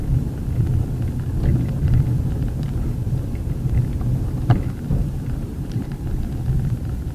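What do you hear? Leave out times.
Low, steady rumble of a car driving slowly over rough, patched asphalt, heard from inside the cabin through a windscreen dashcam's microphone. Scattered faint clicks run through it.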